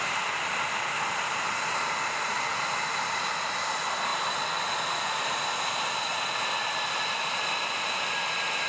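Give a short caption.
F-22A Raptor's twin Pratt & Whitney F119 turbofan engines running at low taxi power: a steady rushing hiss with high, thin whining tones over it.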